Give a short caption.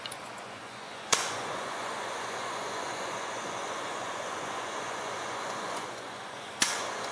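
Glassblowing bench torch flame burning with a steady hiss.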